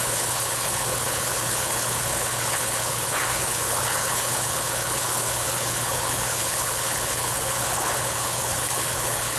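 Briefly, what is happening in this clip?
Steady hum of a tabletop barbecue grill's overhead exhaust fan running.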